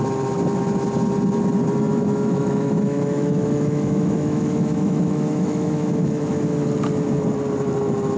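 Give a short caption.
Snowmobile engine running steadily under way, heard from aboard the machine.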